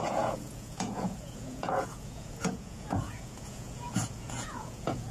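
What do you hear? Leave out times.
Oatmeal pancakes sizzling in a nonstick frying pan. A plastic spatula repeatedly taps and scrapes against the pan as the pancakes are turned and shifted, making about nine sharp knocks.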